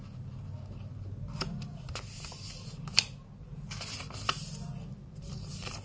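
A sheet of paper rustling and being creased as it is folded corner to corner into a triangle, with a few sharp crinkles, the loudest about three seconds in. A low steady hum runs underneath.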